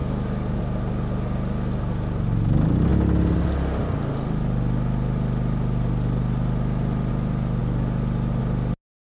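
Westinghouse inverter generator running steadily, then its engine speeds up and gets louder for about two seconds from about two seconds in as it picks up the startup load of a rooftop air conditioner fitted with a SoftStartRV SSRV3T soft starter, before settling into a steady, heavier run under load.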